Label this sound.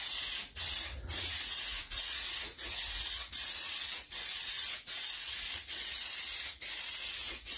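spray paint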